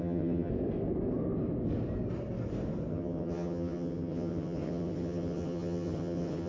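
Bolliger & Mabillard steel roller coaster train rolling along the track with a steady low rumble from its wheels, a few faint clicks coming through in the middle.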